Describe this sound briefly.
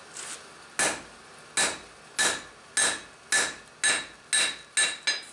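Hand hammer striking a red-hot square steel bar on an anvil, drawing out a scarf for a forge weld.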